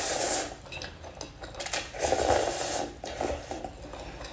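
Slurping instant noodles into the mouth: two slurps about a second long, one at the start and one a little past two seconds in, followed by soft chewing.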